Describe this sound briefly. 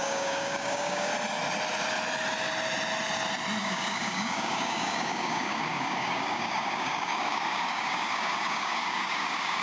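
Model jet's tuned P180 gas turbine running on the ground: a loud, steady rush with a high whine.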